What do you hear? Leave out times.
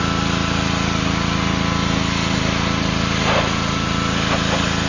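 Pressure washer running steadily: a motor hum under the hiss of the high-pressure water jet spraying a metal rack.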